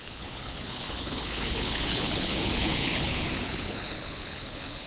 Sound effects > Vehicles
tampere bus6
bus, transportation, vehicle